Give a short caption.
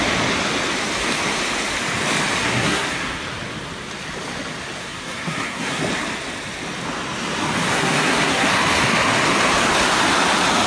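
Sea surf breaking and washing up a sandy beach.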